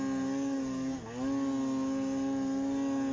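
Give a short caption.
Snowmobile engine running at high revs in deep powder, heard from the rider's seat. The pitch holds steady with a few brief dips as the throttle is eased.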